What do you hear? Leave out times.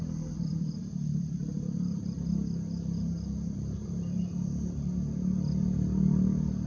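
Steady low rumble of a distant motor vehicle engine, under a constant high drone of insects with a few faint short chirps.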